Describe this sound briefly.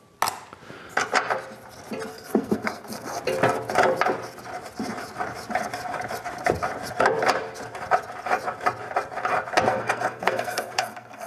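A wrench loosening the two nuts on the blower motor's mounting studs of a Suburban RV furnace's metal case, making rapid metallic clicking and scraping.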